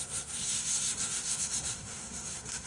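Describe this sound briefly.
A tissue scrubbed hard back and forth against a hard surface, in quick repeated strokes, wiping off a spilled sauce stain.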